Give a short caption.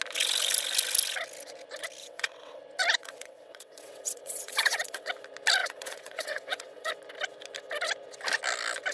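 Flat metal hand file rasping across a wooden part in quick repeated strokes.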